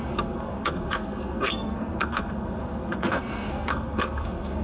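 A 5/8 wrench clicking and clinking against the metal fittings of the golf ball cannon's trigger valve as the fitting is tightened: a dozen or so irregular sharp metallic clicks, some with a brief high ring.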